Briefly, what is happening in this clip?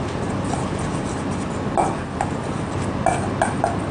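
Wire whisk and spatula clinking and scraping against stainless-steel mixing bowls.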